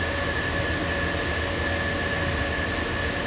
Soundscapes > Urban
A nearly empty parking garage. A couple of vehicles pass by and exit, but in between it is fairly quiet with some water sounds from pipes and such.
underground, vehicles, echo, cars, urban, city, field-recording, cement